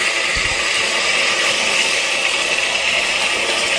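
Green beans sizzling and bubbling in a hot pan on high heat, a steady hiss as the last of the cooking water boils off, with a brief low bump about half a second in.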